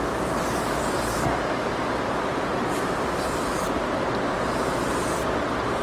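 Chalk scraping on a blackboard in short strokes while a diagram is drawn, over a steady rushing background noise.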